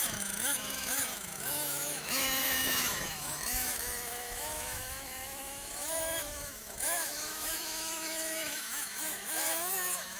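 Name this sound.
RC car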